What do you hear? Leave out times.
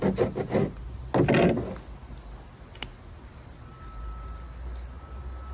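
Wet fish skin being peeled by hand from a catfish fillet.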